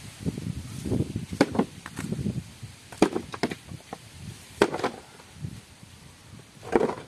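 Pickaxe striking an old bathtub to break it up: a string of sharp cracking blows, several in quick pairs, with crunching and scraping of the broken pieces between strikes.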